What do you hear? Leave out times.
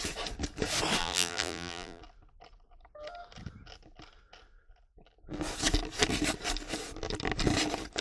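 Close scraping and rustling handling noise, full of small knocks, as a handheld camera is moved about.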